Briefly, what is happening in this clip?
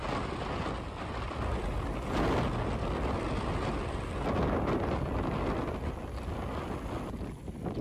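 Heavy wind buffeting on the microphone while riding a bicycle downhill.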